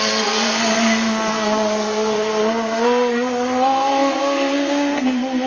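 Peugeot 306 Maxi kit car's two-litre four-cylinder rally engine held at high revs under load, its pitch creeping slowly upward, with a brief break about five seconds in.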